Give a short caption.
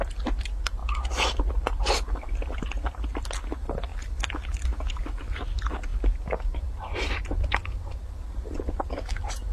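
Close-miked eating sounds of a soft cream-filled crepe cake: irregular wet smacking and chewing with small clicks, a few louder smacks, and a metal spoon scraping the paper box, over a steady low hum.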